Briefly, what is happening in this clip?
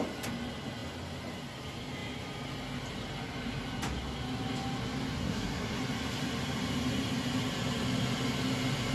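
Alarko Aldens condensing combi boiler running with its combustion fan and burner firing: a steady rumbling whoosh that grows gradually louder as the boiler is turned up to maximum.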